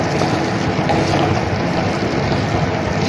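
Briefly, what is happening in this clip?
Steady hiss of vegetables frying in a metal kadai, with a wooden spatula stirring through them and a few light clicks as it knocks the pan.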